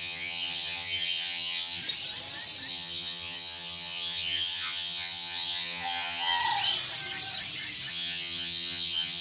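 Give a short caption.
Dense chorus of many caged songbirds chirping and trilling at once, high-pitched and unbroken, with a few louder, lower calls standing out now and then.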